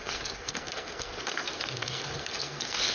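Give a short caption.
Irregular sharp knocks, cracks and rustling of hands-on outdoor work, with a faint voice now and then.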